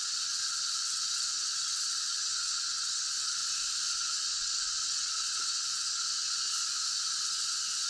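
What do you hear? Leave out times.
Steady high-pitched drone of insects, held in a few even bands without a break.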